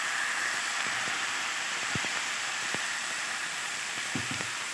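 Freshly poured rice batter sizzling steadily on a hot cast-iron kavil (griddle), with a few faint ticks.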